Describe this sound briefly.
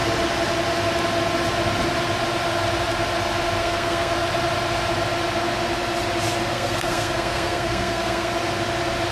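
Four Delta AFB1212SH 120 mm fans running at full speed on a water-cooling radiator.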